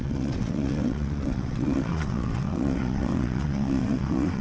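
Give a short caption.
Off-road dirt bike engine under way on a race trail, the revs rising and falling again and again with throttle and gear changes.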